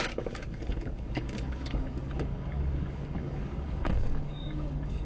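Stationary car's engine idling with a steady low hum, and one loud, short thump about three and a half seconds in.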